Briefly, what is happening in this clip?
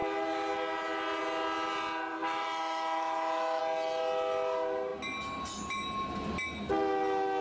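A diesel locomotive's multi-chime air horn blowing a series of long blasts, with one short blast in between, as a freight train approaches a grade crossing and passes close by. The warning bell at the crossing is ringing underneath the horn.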